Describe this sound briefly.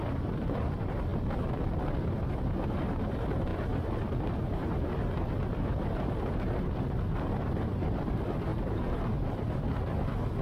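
Motorcycle riding steadily at highway speed: even engine note mixed with wind and road noise on the rider's microphone.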